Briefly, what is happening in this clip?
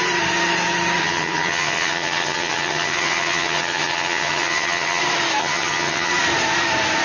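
Large electric chainsaw running as it cuts through a thick timber log: a loud, steady whine that wavers slightly in pitch.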